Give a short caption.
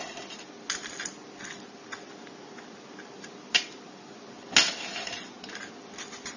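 Small decorative stones rattling against a tuna tin and scattering onto a cutting mat as the loose ones are tipped and pressed off the glued surface, in several short bursts with quieter gaps between.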